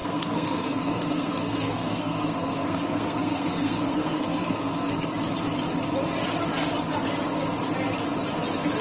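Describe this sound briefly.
Dried anchovies (dilis) frying in hot oil in a pan, a steady sizzling hiss.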